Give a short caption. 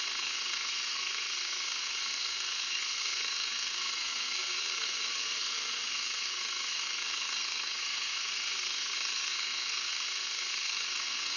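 Manual metal lathe running under automatic carriage feed while cutting a steel taper: a steady, even machine noise that does not change.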